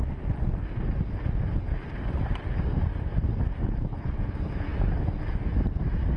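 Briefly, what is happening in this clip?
Loud wind buffeting the camera microphone as a mountain bike speeds downhill, with the hum of its tyres on the road underneath. There are a few sharp clicks scattered through.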